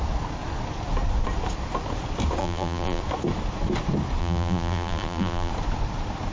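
Scattered light clicks and taps of hands and pliers working hooks out of a small largemouth bass, over a steady low rumble.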